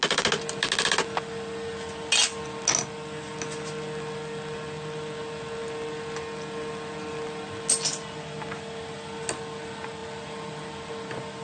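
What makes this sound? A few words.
hammer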